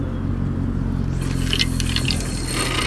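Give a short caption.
Fishing rod cast.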